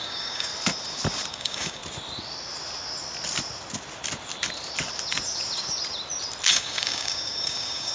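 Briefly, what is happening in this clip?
A few sharp snaps, about four in all.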